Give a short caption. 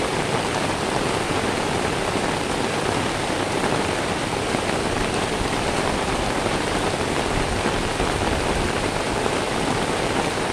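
Steady rain falling on wet paved ground, an even unbroken hiss that neither builds nor fades.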